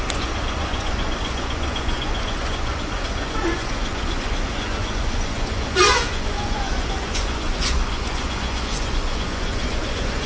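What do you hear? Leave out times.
Steady, loud, deep rumbling noise of heavy trucks in a truck yard.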